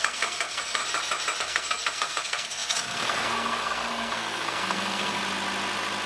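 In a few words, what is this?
car engine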